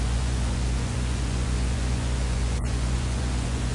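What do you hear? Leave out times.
Steady hiss of recording noise with a low electrical hum underneath; no sounds of the spooning or plating stand out.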